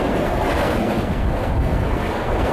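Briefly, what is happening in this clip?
An oncoming electric locomotive's horn ends with a drop in pitch as the engine passes.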